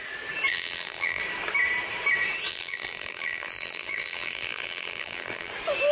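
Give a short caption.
Forest birds calling and singing, with runs of quick, evenly repeated chirps, over a steady high insect buzz.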